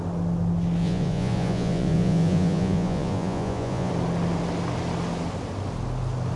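Harbour ambience: a boat engine humming steadily at a low pitch, with wind noise on the microphone.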